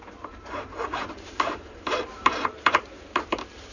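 Short, irregular scratchy scraping strokes, about two or three a second, with a louder one at the end.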